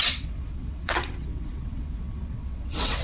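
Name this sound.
workbench handling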